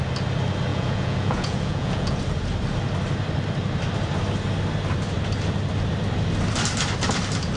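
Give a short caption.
Volvo B7R city bus heard from inside the cabin while driving: the diesel engine runs with a steady low drone, over road noise and clicking, rattling cabin fittings.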